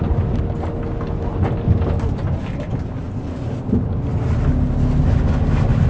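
Express highway bus driving, its engine and road noise heard from inside the passenger cabin, with a few clicks and rattles from the bus body. About halfway through, a lower engine hum comes in and the noise grows louder.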